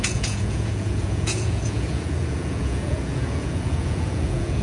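Steady low rumble of motor-vehicle engines. Three sharp metallic clicks sound over it in the first second and a half, two close together and then one more, as a wrench works on the engine's cylinder head.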